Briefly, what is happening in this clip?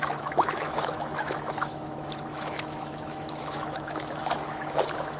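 Shallow lake water splashing and lapping around a person lying and moving in it, over a steady low drone that holds one pitch throughout.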